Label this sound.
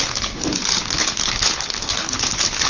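plastic bag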